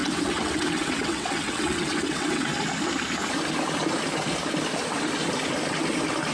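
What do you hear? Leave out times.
Steady rushing of flowing water, a constant stream-like noise that holds even throughout.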